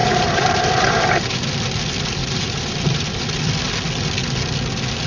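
Jeep running slowly down a dirt mountain trail, heard from inside the cabin: steady engine and road noise. A steady high tone drops out about a second in.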